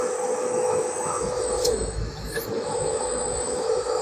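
Electric geared motor with a mechanical speed variator driving a belt conveyor, running with a steady hum and a thin high whine; a single click a little before the middle.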